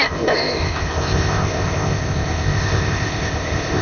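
Jeep engine running at low, steady revs while it crawls over a rutted dirt trail, growing a little louder and deeper near the end. A brief voice is heard right at the start.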